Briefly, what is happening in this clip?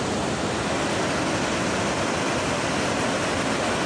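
Ocean surf.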